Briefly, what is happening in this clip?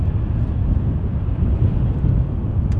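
Airbus A319 airliner's twin jet engines giving a loud, steady rumble, heaviest in the low end, as the jet rolls along the runway.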